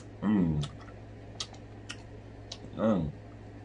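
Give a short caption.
Close-miked eating of a king crab leg: wet mouth clicks and smacks as the meat is bitten and sucked from the shell.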